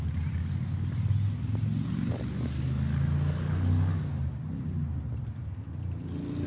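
Low steady rumble of a bicycle rolling over concrete, its tyres running on the rough surface.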